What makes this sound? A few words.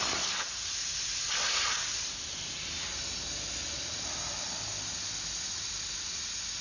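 plasma cutter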